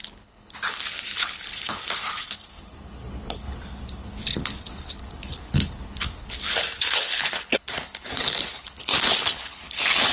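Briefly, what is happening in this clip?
Plastic cling film crinkling and rustling in bursts as hands fold it around a block of chocolate chip cookie dough, press it flat and later peel it off. A few soft knocks come in the quieter first part.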